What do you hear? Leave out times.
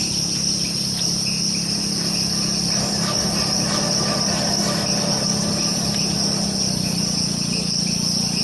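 Insects chorusing in a steady, high-pitched drone, over a steady low hum.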